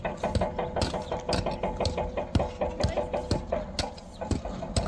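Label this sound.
knocking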